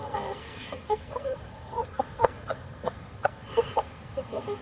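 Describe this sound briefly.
Backyard chickens clucking softly.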